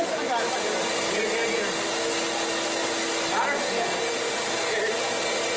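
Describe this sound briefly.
Bee vacuum running steadily with a hum, sucking honey bees off the comb through its hose.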